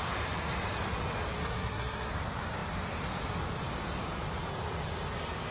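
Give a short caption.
Airbus A380's four jet engines running at low taxi power: a steady rumble.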